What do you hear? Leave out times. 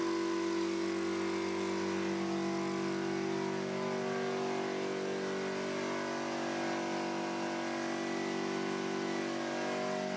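Twin-cylinder piston air compressor running steadily, a hum of several steady tones.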